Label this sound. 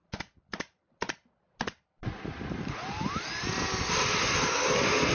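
nail gun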